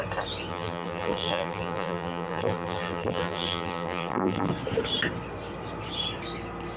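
Scattered light clicks and knocks of a kitchen utensil against a chopping board and plastic tub as chopped chillies are scraped in, with a quick cluster of knocks about four seconds in.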